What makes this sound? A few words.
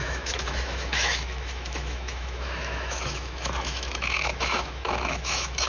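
scissors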